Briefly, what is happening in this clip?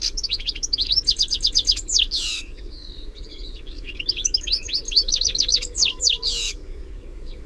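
European goldfinch singing.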